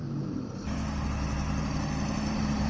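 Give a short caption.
Diesel engine of a New Holland W190 wheel loader running close by, a steady low drone with a few held engine tones that shift slightly in pitch.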